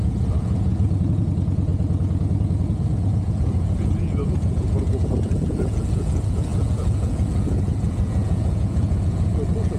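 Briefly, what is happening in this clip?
Harley-Davidson motorcycle's V-twin engine running at low speed through city traffic, a steady low engine note heard from the bike itself.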